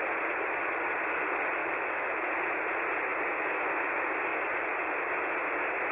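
Steady static hiss from a ham radio receiver on single-sideband, held within the narrow voice band with no station transmitting on the frequency.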